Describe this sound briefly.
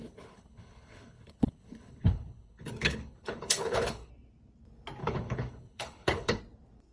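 Kitchen work sounds: a string of sharp knocks and taps, with a knife cutting raw chicken on a plastic cutting board.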